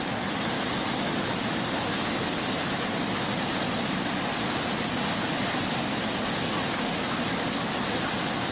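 Steady rushing of the Salto Tembey waterfall, several streams of water pouring over a rock ledge into a river pool.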